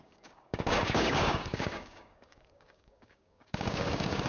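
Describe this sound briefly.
Bursts of automatic rifle fire in a gunfight, about seven bursts with short gaps between them.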